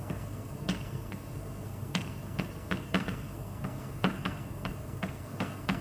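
Chalk tapping and scratching on a blackboard as words are written by hand: a dozen or more short, sharp, irregular ticks as the chalk strikes and lifts at each letter.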